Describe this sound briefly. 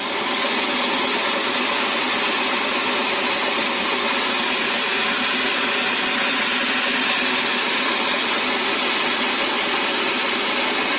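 Motor and film-advance mechanism of a 1960s Cragstan TV-X battery-operated toy 8 mm projector running with a steady, noisy whir.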